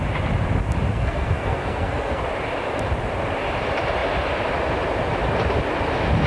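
Two English Electric Class 37 diesel locomotives, V12 engines running, approach at the head of a ballast hopper train, with a steady rumble. Near the end it grows a little louder and the wheels start to click over the rail joints.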